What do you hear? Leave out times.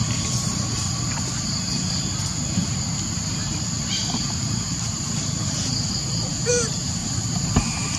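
Steady high-pitched insect chorus over a low, steady rumble.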